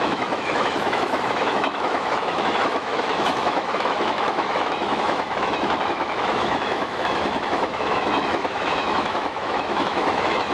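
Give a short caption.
Indian Railways WDG-3A ALCo diesel locomotive sounding its horn in one long blast as it approaches, growing louder.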